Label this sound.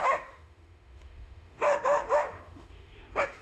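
dog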